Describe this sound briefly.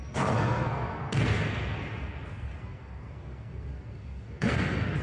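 A basketball repeatedly bouncing on a hardwood gym floor and smacking into hands on passes and catches, about eight sharp thuds that ring out in a large echoing gym. Sneakers give a few short, high squeaks on the floor.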